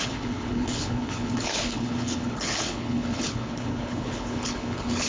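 Plastic-wrapped packets rustling and crinkling as they are handled and shifted in a cardboard box, in a string of short bursts, the loudest about one and a half seconds in.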